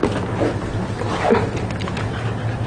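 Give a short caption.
An 11-week-old Scottish Terrier puppy panting and scuffling as it wrestles a stuffed toy, its claws clicking on a wooden floor.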